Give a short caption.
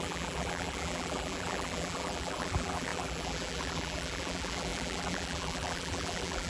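A small waterfall pouring down a steep rock face.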